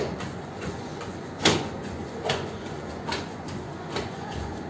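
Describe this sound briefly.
A person doing jumping jacks on a yoga mat.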